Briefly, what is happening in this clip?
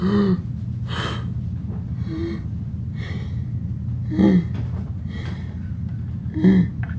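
A badly hurt man gasping for breath.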